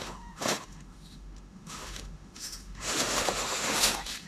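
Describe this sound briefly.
WPL B36 6x6 RC truck climbing over stones and dry leaves: tyres crunching and scraping in irregular bursts.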